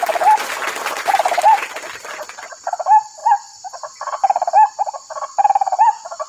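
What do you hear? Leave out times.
White-breasted waterhen calls, the harsh 'kruak' phrase repeated over and over in a fast rhythm, from the lure caller used to draw the birds into the snares.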